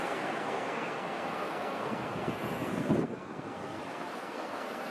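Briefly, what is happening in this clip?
Atlantic surf breaking and washing over granite rocks, a steady rushing noise, with wind on the microphone.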